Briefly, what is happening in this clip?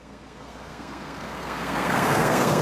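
A car passing by.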